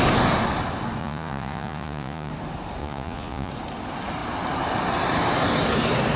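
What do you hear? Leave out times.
Two vehicles passing by, each a rushing tyre noise that swells and fades.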